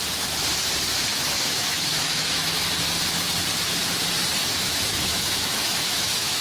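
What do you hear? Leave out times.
Heavy rain pouring down steadily onto a wet street in a downpour, a loud, even hiss of water with no let-up.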